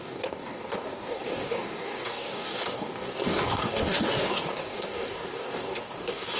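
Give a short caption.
Small single-cylinder air-cooled diesel engine being pull-started from cold: about six pulls, each a short burst of rapid chugging as it cranks and partly fires without catching, with pauses between.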